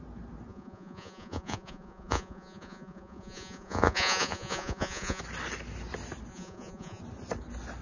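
Paper pages of a paperback book being turned by hand: a few light paper ticks, then a louder papery rustle about three and a half seconds in as a page is flipped over, followed by softer crackles.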